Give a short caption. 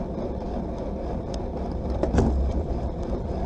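Rushing wind and rolling road noise of a road bike ridden at sprint speed, picked up by a camera mounted on the bike, with a steady low rumble and several sharp clicks along the way.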